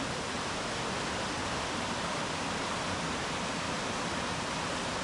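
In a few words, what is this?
flowing water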